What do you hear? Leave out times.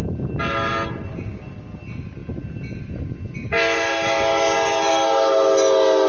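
Amtrak San Joaquin passenger train sounding its multi-note horn for the grade crossing.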